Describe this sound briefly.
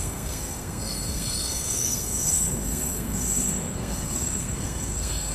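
Passenger coaches of a departing train rolling past a platform.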